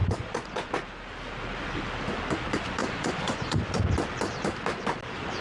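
Heavy wooden log sections set down on a wooden tabletop with dull thumps, three times, over a run of sharp, irregular clicks and taps, a few a second.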